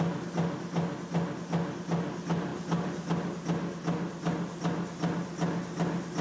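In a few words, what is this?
forming machine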